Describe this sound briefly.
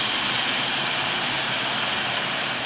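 Fresh-cut potato fries sizzling steadily in peanut oil at 300 degrees in a small electric deep fryer, the first par-cooking fry of a double fry, with a few faint crackles.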